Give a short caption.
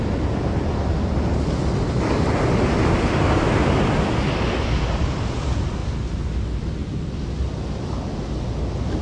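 Ocean surf breaking on a beach.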